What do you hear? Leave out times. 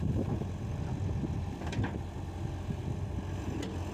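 Diesel engines of two hydraulic excavators, a Sumitomo SH120 and a CAT, running steadily with occasional knocks from the digging.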